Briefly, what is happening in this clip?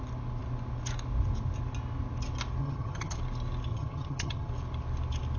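Scattered faint clicks and light jingling as a small plastic keychain figure and its attached metal key are handled, with small parts tapping together as a wire is fitted back into place.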